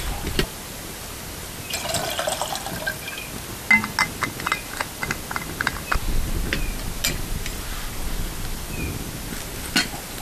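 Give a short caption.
Camp gear being handled beside a small stove.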